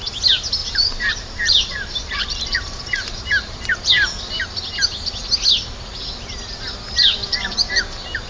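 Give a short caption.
Countryside dawn chorus: several birds singing and chirping, with repeated runs of quick short notes and sharper high chirps, over a low steady background rumble.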